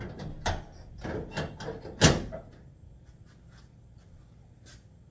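Knocks and clunks from a car hood that has just been lowered and is being settled shut. The loudest is a sharp thump about two seconds in.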